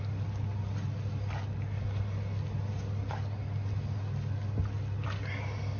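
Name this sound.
kneading meat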